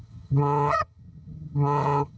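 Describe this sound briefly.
Goose call blown by a hunter.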